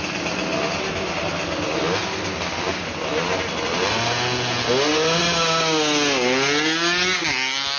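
Two-stroke racing motorcycles running hard past, with a loud engine whose pitch climbs and falls away several times, loudest from about four and a half to seven and a half seconds in.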